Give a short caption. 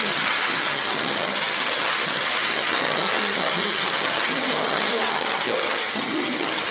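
Many press cameras' shutters clicking rapidly and without pause, a dense, steady clatter, with voices talking in the room underneath.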